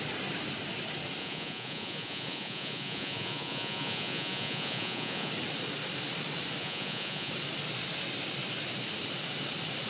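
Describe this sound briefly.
Turbine engines of a modified pulling tractor running loud and steady.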